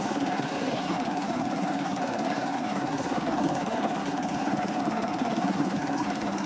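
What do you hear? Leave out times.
Steady hum of a motor running at an even, unchanging pitch.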